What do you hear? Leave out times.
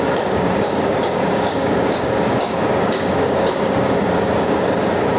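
Steady engine-room machinery drone.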